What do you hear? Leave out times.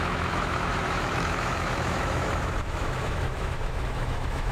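Farm tractors' diesel engines running at low revs as a procession of tractors drives slowly past, one after another: a blue New Holland, an older white tractor and a green John Deere. The engine sound holds steady, swelling a little as each tractor comes close.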